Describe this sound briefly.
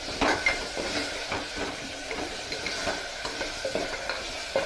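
Steel ladle stirring goat trotters with masala in an aluminium pressure cooker, the mixture sizzling in the hot pot, with a handful of sharp knocks of the ladle against the pot.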